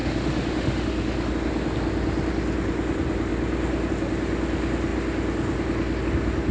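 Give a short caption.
Small fishing boat's outboard motor running steadily at cruising speed, an even drone.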